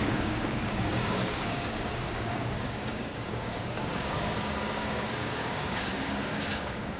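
Cars driving slowly one after another across a railway level crossing: steady engine and tyre noise, with a few brief clicks, fading as the last car clears.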